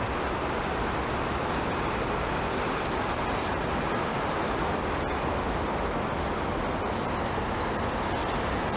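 Steady outdoor background noise, an even hiss, broken by short scratchy rustles at irregular moments.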